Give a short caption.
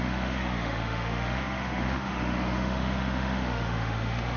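Kubota M7040 tractor's four-cylinder diesel engine running steadily under load as it pulls a cultivator through tilled soil, its pitch dipping and recovering slightly now and then.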